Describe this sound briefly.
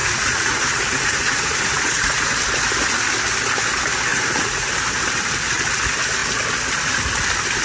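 Water pouring in a sheet over a stacked-stone garden waterfall and splashing steadily into the pond below.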